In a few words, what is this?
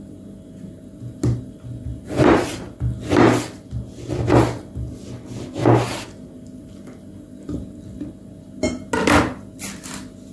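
knife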